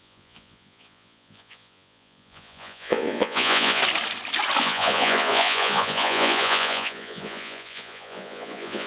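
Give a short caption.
Hands washing raw chicken pieces in water in a large aluminium pot.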